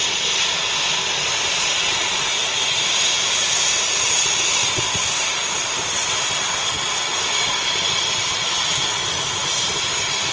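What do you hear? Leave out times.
A turbine engine running at a steady pitch: a continuous jet-like whine over a loud hiss, unchanging throughout.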